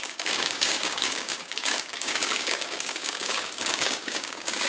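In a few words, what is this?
plastic packaging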